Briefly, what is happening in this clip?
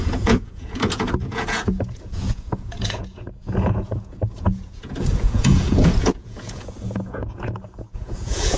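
Screwdriver and hand work inside a Toyota Yaris front door.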